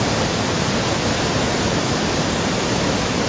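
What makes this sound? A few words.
weir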